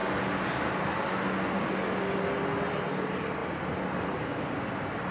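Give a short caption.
City street traffic noise: passing vehicles' engines and tyres as a steady rumble.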